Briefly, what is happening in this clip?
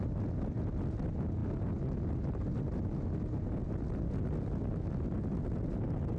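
Twin-turbo Audi R8 V10 time-attack car lapping at speed, heard from a camera on its flank: heavy wind rush on the microphone over the engine.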